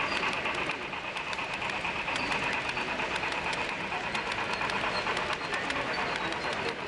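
Model train of hopper cars rolling past close by, a steady rolling rush of metal wheels on rail with many quick clicks as the wheels cross rail joints.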